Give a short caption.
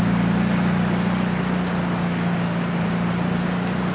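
McLaren twin-turbo V8 accelerating past.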